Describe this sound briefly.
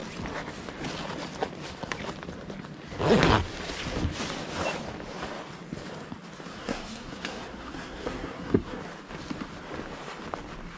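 Irregular rustling, soft knocks and clicks of a motorcyclist's riding jacket, gloves and gear being handled close to a helmet-mounted microphone.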